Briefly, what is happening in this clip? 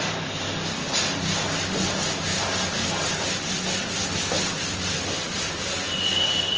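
A cloth rubbing chalk off a blackboard: continuous scrubbing in repeated strokes.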